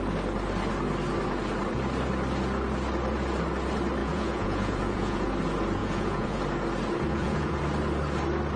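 Samsung WA60B5 top-load washing machine on its spin cycle: the drum and motor spinning with a steady whirring, whooshing noise.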